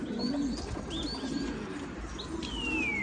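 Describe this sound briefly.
Domestic pigeons cooing in repeated low warbling notes.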